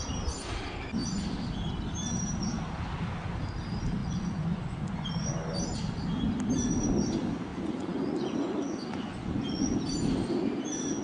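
Small birds chirping, short high calls repeated every second or so, over a steady low rumble.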